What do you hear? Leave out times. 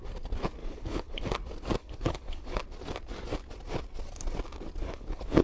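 Shaved ice crunched and chewed close to the microphone: a dense run of short, crisp crunches, with a metal spoon scooping through the ice in a glass bowl.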